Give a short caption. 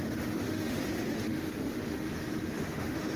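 Freight cars of a mixed freight train (boxcars, tank cars, covered hoppers) rolling past, their steel wheels on the rails making a steady rumble.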